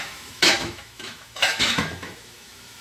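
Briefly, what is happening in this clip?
Cookware being handled.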